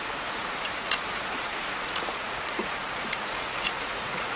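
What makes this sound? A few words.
clicks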